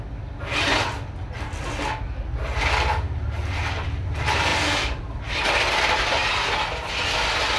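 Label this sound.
RC truck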